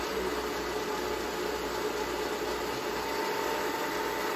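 Vertical milling machine spindle, driven by its motor on a variable frequency drive in high-speed mode, running steadily at speed with a steady whine.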